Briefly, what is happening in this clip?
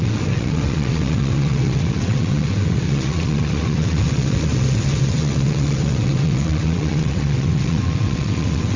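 Single-decker bus's diesel engine and running gear heard from inside the passenger cabin.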